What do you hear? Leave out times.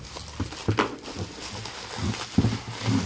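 Clear plastic stretch wrap crinkling and rustling as it is pulled and torn off by hand, with several sharp knocks of the wrapped metal press parts against the wooden table.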